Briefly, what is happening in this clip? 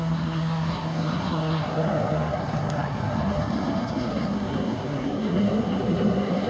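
Steady low hum of an engine running at a distance, its pitch shifting slightly.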